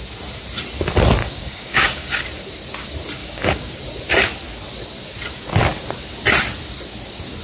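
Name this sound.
scuffing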